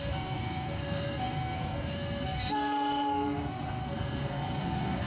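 Diesel locomotive's horn sounding once for about a second midway, the loudest sound, over the low rumble of the approaching train. Throughout, a level-crossing warning alarm alternates between two tones about every half second.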